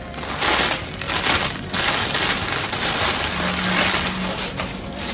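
Thin clear plastic packaging crinkling and rustling as it is handled and pulled open around a bundle of artificial eucalyptus branches, in a run of irregular crackles, the sharpest about a second in.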